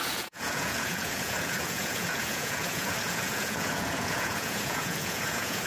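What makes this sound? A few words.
water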